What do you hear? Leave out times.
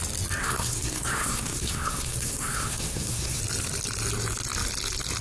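Starch water being drained off boiled rice: a tilted metal pot pouring a stream of hot water that splashes onto bare ground, with a few knocks of the pot being handled.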